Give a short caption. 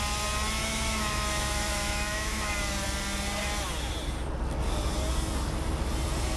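Bucket truck's engine running with a steady low rumble.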